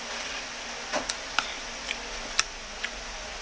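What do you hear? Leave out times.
Close-up noodle eating with a spoon and fork in a bowl.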